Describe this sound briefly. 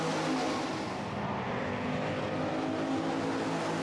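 Dirt-track stock cars racing around the oval, their engines rising and falling in pitch as they accelerate and lift.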